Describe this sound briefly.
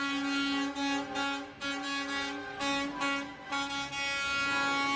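Tractor-trailer air horn blowing: a run of short blasts with brief gaps.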